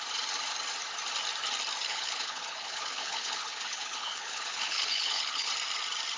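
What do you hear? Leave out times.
Wood lathe running steadily while a hand-held turning chisel cuts a slender wooden spindle, throwing off shavings.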